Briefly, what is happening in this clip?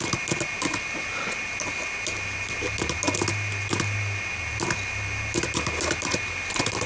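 Computer keyboard typed on with very long fingernails.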